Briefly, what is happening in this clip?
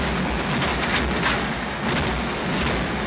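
Loud, distorted crowd noise from a packed arena, with irregular sharp beats or claps cutting through it.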